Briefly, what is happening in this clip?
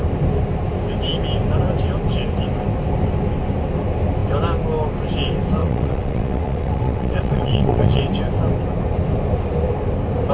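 Steady running rumble of a 285-series electric sleeper train, heard from inside a compartment. The conductor's announcement comes faintly through the compartment speaker on top of it, too quiet to make out.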